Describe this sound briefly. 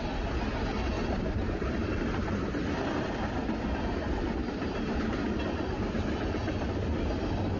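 Norfolk Southern freight train's tank cars and covered hoppers rolling past close by: a loud, steady rumble of steel wheels on the rails.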